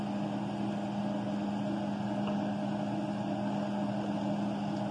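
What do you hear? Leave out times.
Steady electric motor hum in a kitchen, with a low drone and its overtones.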